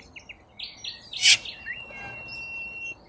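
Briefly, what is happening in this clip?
A flock of corellas feeding on grass, giving many short chirps and chattering calls.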